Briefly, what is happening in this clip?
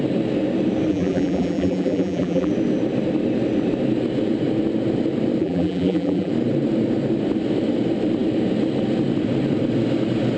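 Steady drone of engine and rushing-air noise aboard a T-38 Talon jet in level flight, from its twin J85 turbojets and the airstream. The sound stays even throughout, with no change in pitch or level.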